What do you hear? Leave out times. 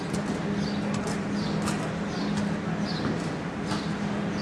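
Steady low hum of a large indoor arena.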